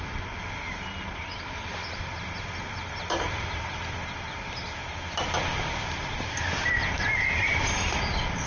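Outdoor ambience: a steady low rumble of wind on the microphone, two sharp clicks about three and five seconds in, and brief bird chirps near the end.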